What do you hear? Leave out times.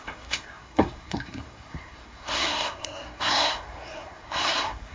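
A person blowing hard through the mouth to push wet acrylic paint across a canvas in a Dutch pour.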